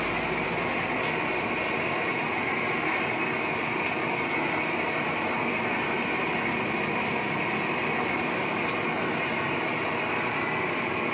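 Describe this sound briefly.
LPG gas torch burning steadily with a loud, even rushing noise, its flame heating a small steel crucible to melt scrap aluminium for casting a piston.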